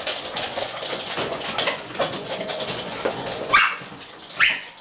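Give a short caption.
Small dogs excited for their dinner, whining and yipping, with claws clicking and scrabbling on a wooden floor.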